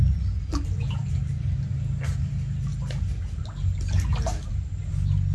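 Water splashing and lapping as otters swim and dive in a pond, over a steady low rumble. A few brief sharp sounds come through, about half a second in, near the middle and toward the end.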